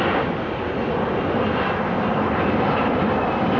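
Airplane engine noise: a steady rushing drone that cuts off suddenly at the end.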